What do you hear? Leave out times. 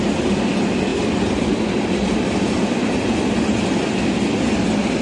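Long freight train of Eamos open high-sided wagons rolling past close by, a loud steady rumble and clatter of wheels on the rails.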